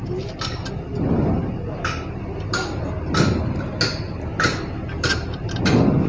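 Steel bolts and small metal parts clinking as they are handled and set against the aluminium housing of a Bock bus AC compressor: a run of sharp clicks and clinks, a few each second.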